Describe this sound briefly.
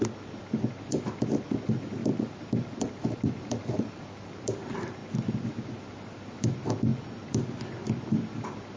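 Small irregular clicks from the number wheels of a four-wheel combination padlock being turned by thumb, with faint handling and scraping as a thin feeler gauge probes the wheels through the gap in the housing.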